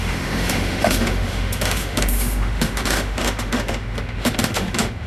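Plastic clicks and knocks as the rear cover of a Sharp electric fan's motor housing is fitted and pressed into place by hand, over a steady low rumble.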